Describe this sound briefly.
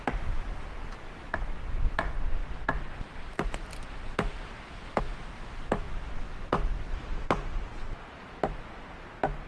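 Axe chopping wood in a steady rhythm.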